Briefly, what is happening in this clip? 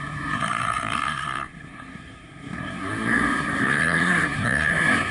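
Motocross dirt bike engine revving up and dropping back again and again as it is ridden.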